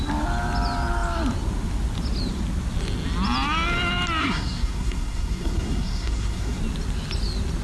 Soundscapes > Nature
Cows and sheep , hungry !!!